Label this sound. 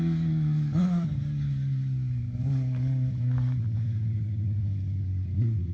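go-kart engine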